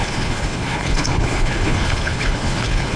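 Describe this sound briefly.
Wind buffeting the camera microphone over flowing river water.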